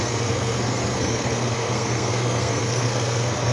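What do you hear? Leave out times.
Steady hiss with a low hum from a pot of water and rosemary boiling on the stove on high.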